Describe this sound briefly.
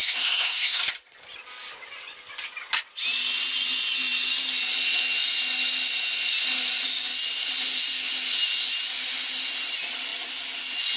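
Electric drill spinning a carbide burr, grinding out a crack in a cylinder head to prepare it for welding.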